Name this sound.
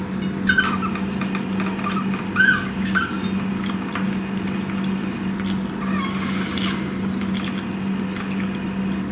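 cutlery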